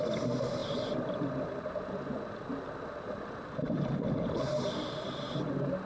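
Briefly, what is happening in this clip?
Scuba diver breathing through a regulator, heard underwater.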